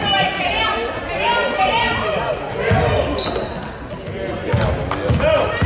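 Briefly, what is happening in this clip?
A basketball bouncing on a hardwood gym floor during play, with voices from the court and stands ringing in the hall.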